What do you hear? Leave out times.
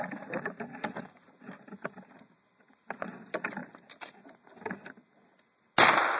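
Rustling handling noise.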